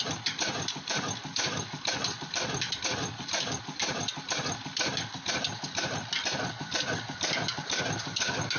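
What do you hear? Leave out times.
Old horizontal stationary diesel engine with heavy flywheels running steadily with an even, fast beat while it belt-drives a pulley shaft.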